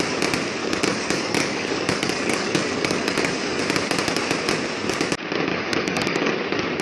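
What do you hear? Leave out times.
Fireworks display.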